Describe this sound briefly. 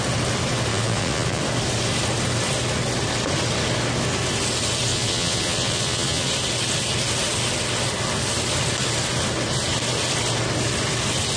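Mushrooms, spinach, bell peppers and onions sizzling steadily in a skillet, cooking in their own moisture without added water, stirred at times with a wooden spoon. A few sharp clicks stand out now and then.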